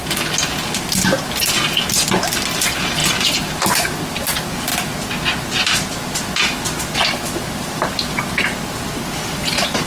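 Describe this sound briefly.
Plastic squeeze bottles of lemon juice and vinegar squirting liquid onto a metal tray, heard as short wet sputters and drips mixed with irregular sharp clicks and taps.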